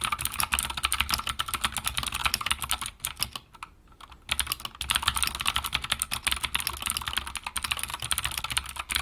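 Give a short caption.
Continuous fast typing on a Keychron K14 mechanical keyboard with clicky Gateron Blue switches: a dense stream of sharp key clicks.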